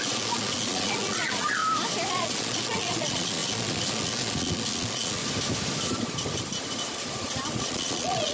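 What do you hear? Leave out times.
Splash-pad water jets spraying and splashing in a steady wash of noise, with people's voices and calls in the background.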